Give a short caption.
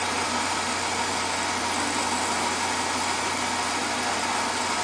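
Milling machine running at 1450 rpm with a small end mill cutting a keyway into a lathe leadscrew: a steady motor hum under the continuous grinding hiss of the cut.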